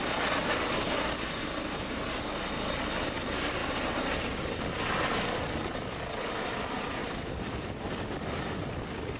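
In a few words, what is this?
tiltrotor aircraft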